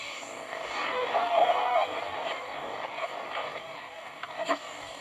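A 2P3 superheterodyne medium-wave AM transistor radio playing through its own speaker while being tuned: steady hiss and static between stations, with a few short clicks near the end.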